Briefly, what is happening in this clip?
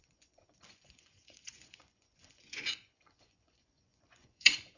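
Metal fork scraping and clinking against a china plate while cutting a burger-steak patty and scooping rice. Light ticks and a short scrape come first.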